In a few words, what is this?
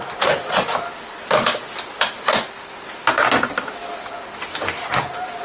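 hand tools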